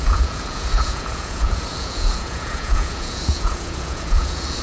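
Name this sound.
insects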